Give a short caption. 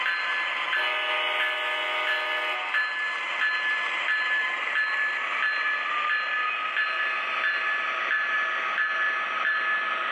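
MTH O gauge ES44AC model locomotive's Proto-Sound 3.0 diesel sound running steadily over the noise of its wheels on the track.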